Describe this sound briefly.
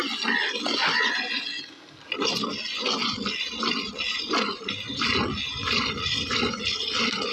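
Hand-milking: jets of milk squirting in quick repeated strokes into a stainless steel pail.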